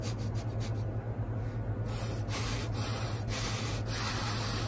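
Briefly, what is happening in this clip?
A string of short, hissy rustling noises close to the microphone.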